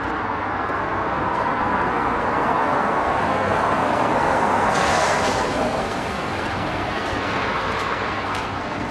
ул. Антикайнена, Петрозаводск, Респ. Карелия, Россия - At the Central Market public transport stop on Antikainen Street
At the "Central Market" public transport stop on Antikainen Street. You can hear cars driving on wet asphalt, people footsteps, some wind. It's a day. Warm winter.